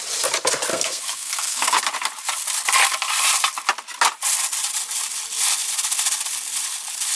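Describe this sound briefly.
Clear plastic packaging bag crinkling and rustling as it is handled and pulled around a boxed stainless-steel grill.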